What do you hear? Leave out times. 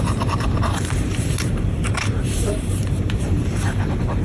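A metal bottle opener scraping the silver coating off a scratch-off lottery ticket in quick, rapid strokes, fairly faint, with a few sharper ticks.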